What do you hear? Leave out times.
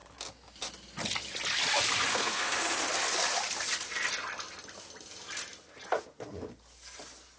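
Seawater jetting in through a broken log-transducer through-hull fitting.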